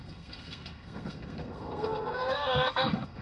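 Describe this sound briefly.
Hen calling.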